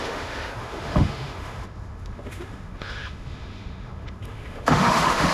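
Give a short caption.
Canoe drifting on a river: water running along the hull.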